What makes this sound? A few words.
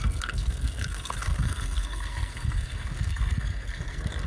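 pouring water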